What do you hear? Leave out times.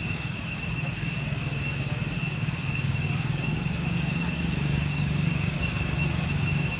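Steady outdoor ambience.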